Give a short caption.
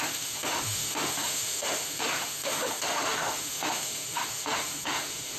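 Egg bhurji sizzling on high flame in a non-stick frying pan while a flat metal spatula stirs and breaks it up, scraping the pan in quick repeated strokes.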